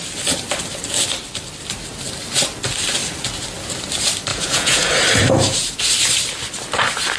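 Pen nib scratching across paper in short, irregular strokes as a letter is written in ink. There is a brief low sound about five and a half seconds in.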